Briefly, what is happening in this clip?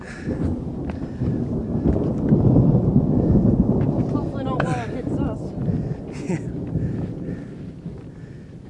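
Thunder rolling from a nearby storm.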